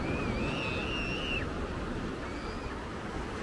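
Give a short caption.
Small waves breaking and washing up a sandy shore.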